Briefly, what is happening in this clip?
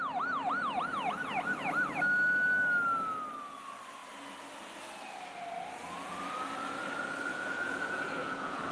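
Fire truck siren and horn of Vancouver's Quint 6, a 1999 Spartan Gladiator ladder truck, responding with lights and sirens.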